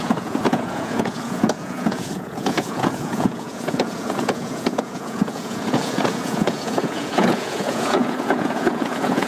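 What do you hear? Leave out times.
Alpine slide sled running fast down its trough track: a continuous rumbling rattle with frequent sharp clacks.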